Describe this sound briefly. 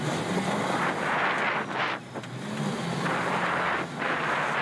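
Off-road vehicle engine driving hard up a sand dune, its pitch rising and falling as the throttle changes, with loud bursts of rushing noise over it.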